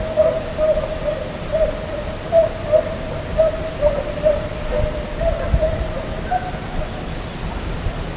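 Hunting hounds baying while running a deer: a steady string of short, same-pitched calls, about two a second.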